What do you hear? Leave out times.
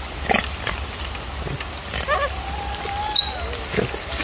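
Baby macaque giving a few short coo calls now and then, with scattered sharp clicks in between.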